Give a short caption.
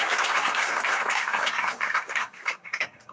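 Audience applauding.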